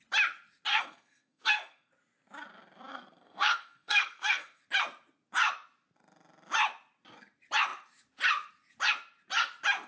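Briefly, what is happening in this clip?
Border terrier puppy barking at a toy ball in play, in quick runs of short barks with brief pauses between runs.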